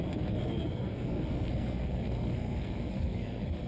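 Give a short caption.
Wind rushing over the microphone of a bike-mounted camera as a road bike rolls along, with tyre noise on the pavement: a steady low rushing sound.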